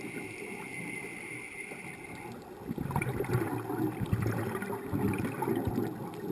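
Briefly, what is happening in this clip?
Scuba regulator breathing underwater: three bursts of exhaled bubbles gurgling, with a steady hiss of inhalation between the first two.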